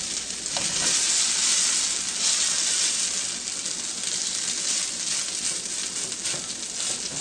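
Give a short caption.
Shredded potato hash browns with onion and sweet peppers sizzling in a Copper Chef square pan, nearly done frying. A slotted spatula stirs and turns them, scraping and knocking on the pan now and then.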